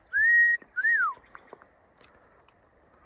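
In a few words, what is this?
whistle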